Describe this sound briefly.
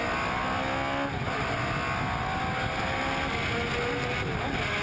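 Alfa Romeo T33 race car engine at racing speed, heard close up from a camera mounted on the car, its pitch climbing and dropping repeatedly as it is driven through the corners.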